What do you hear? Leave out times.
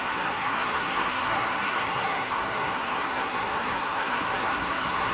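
JR West 221 series electric train on a rapid service passing through the station at speed without stopping.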